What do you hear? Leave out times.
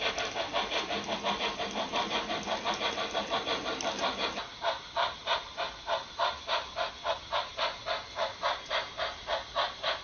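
Märklin H0 model steam locomotive running.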